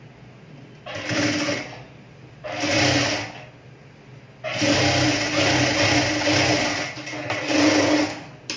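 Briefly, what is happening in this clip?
Industrial sewing machine stitching along the double-folded edge of a blouse piece, running in bursts with a steady hum. There are two short runs.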